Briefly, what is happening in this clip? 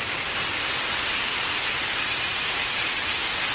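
Torrential rain and storm wind, one steady dense hiss without letup.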